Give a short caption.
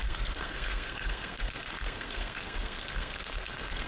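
Footsteps on loose scree: stones crunching, clicking and rattling underfoot in many small irregular clicks, with scattered dull thuds of the steps.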